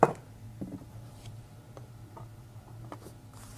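A sharp plastic click as a trading card is set into a clear acrylic card stand, then a few faint taps and clicks, over a low steady hum.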